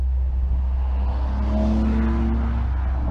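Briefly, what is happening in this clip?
BMW X4 M's twin-turbo straight-six as the SUV drives past.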